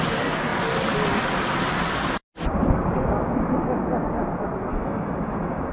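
Steady rush of flowing water in a hot-spring pool, with faint voices under it. About two seconds in it cuts off abruptly, and a quieter background with low murmuring follows.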